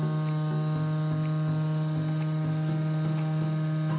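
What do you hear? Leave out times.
Centrifugal juicer's electric motor running steadily with nothing being fed through it, a loud even hum with a faint regular ticking.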